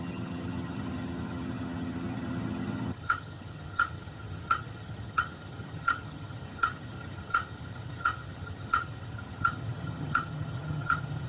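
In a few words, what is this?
ticking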